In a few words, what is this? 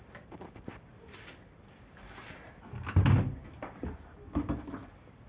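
washing machine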